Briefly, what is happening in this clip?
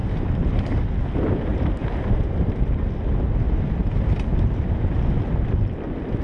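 Wind buffeting a helmet camera's microphone during a fast mountain-bike descent, with bike tyres rumbling over a dirt trail. A few sharp clicks and rattles from the bike come through the noise.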